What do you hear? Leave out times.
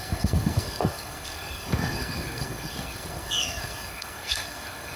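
Handling noise from gloved hands fitting return springs onto an SU carburettor's linkage.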